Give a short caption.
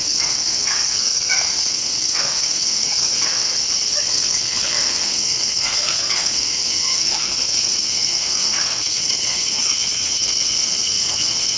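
Steady high-pitched chorus of forest insects.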